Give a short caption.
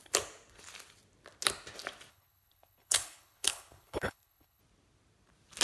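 Hands squeezing, kneading and stretching slime, with sticky clicks and pops.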